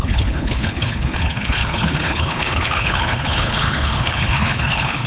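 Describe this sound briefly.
Toy remote-control car driving on asphalt a good way off: a faint electric-motor whir and tyre hiss that stops and starts with the throttle, over a low rumble of wind on the microphone.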